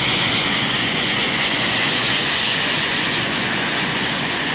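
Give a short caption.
Norfolk & Western steam train passing.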